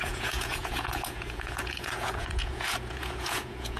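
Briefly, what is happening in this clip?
A small cardboard toy box handled and opened by hand, with scattered taps, scrapes and rustles.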